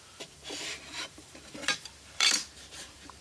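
Thin stainless-steel square rubbing and scraping across an MDF board for about a second, then two sharp clicks about half a second apart.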